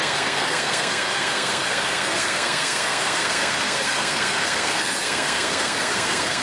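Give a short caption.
Freight train of tank cars, covered hoppers and boxcars rolling past close by: a steady, loud rush of steel wheels on rail.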